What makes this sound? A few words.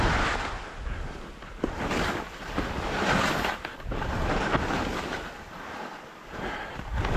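skiing wind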